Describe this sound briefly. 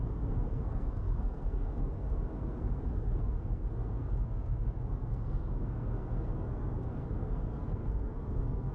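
Steady low rumble of a car driving, heard from inside its cabin: engine and tyre noise at an even level throughout.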